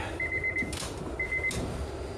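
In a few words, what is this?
car chime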